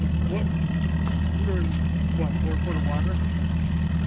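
Boat outboard motor running steadily at low speed, a low even hum, under faint voices.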